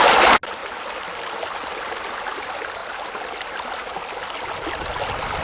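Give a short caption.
Steady rush of flowing water, like a fountain or spillway pouring into a pool.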